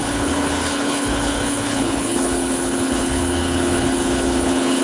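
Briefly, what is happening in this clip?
Pressure washer running steadily, its motor and pump humming under the hiss of the high-pressure water jet on a steel gate.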